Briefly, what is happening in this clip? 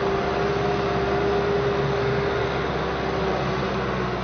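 Kubota M6040SU tractor's four-cylinder diesel engine working under load, hauling a loaded trailer through deep water and mud.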